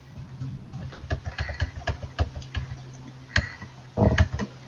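Typing on a computer keyboard: a run of quick key clicks, with a louder pair of knocks a little after four seconds in, over a faint steady low hum.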